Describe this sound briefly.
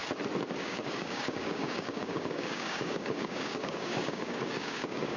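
Daytime festival fireworks going off in a dense, unbroken barrage: a continuous rattle of rapid bangs and crackling reports that keeps up without a pause.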